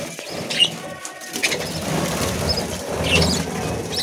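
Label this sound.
budgerigar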